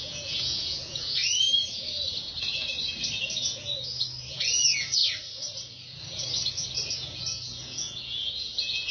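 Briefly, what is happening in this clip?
European goldfinches twittering and singing continuously.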